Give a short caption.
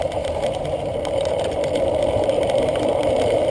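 Steady hum and rumble of a cyclocross bike riding over grass and dirt, heard through a camera mounted on its handlebars: knobby tyres rolling and the bike's running noise.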